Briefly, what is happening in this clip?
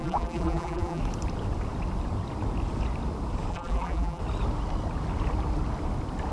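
Steady low rumble of water lapping at the river shore.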